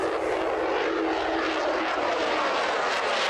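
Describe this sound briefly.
F-16C fighter jet climbing out after takeoff.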